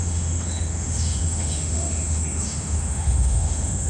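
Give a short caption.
Evening insect chorus, a steady high-pitched drone.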